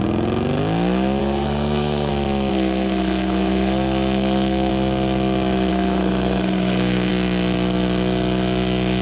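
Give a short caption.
Pulling garden tractor's engine idling steadily.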